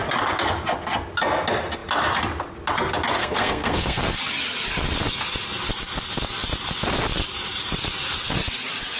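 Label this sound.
gas torch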